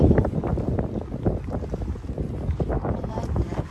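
Wind buffeting the microphone in uneven gusts, a low rumbling rush.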